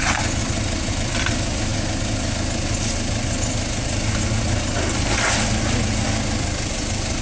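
Toyota four-wheel drive's engine running steadily at low revs as it crawls down a rock slope, a low hum. A brief sharp noise stands out about five and a half seconds in.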